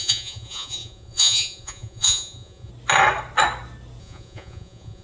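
Metal spoon clinking and scraping against a small bowl as cream cheese is scooped out, with several sharp clinks over the first two seconds or so. Then a heavier knock about three seconds in as the bowl is set down on the counter, and one more clink.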